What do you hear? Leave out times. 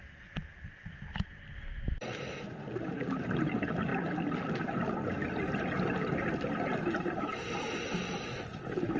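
Scuba diver breathing underwater through a regulator: exhaled bubbles gurgling.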